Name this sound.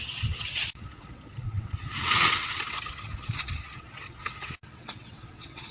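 dry leaves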